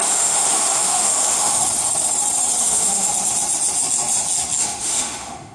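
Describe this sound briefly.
Table saw running steadily with its blade in a plywood cut.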